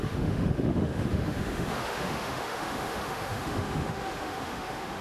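Wind buffeting the microphone over the rush of water foaming along a large ferry's hull, the hiss of the water growing brighter about two seconds in. A faint steady hum runs underneath.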